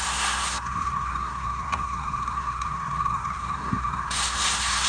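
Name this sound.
airbrush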